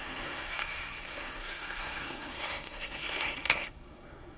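Hobby knife blade scoring along a scribed line in rigid balsa foam, a soft scratchy scraping that stops with a sharp tick about four seconds in.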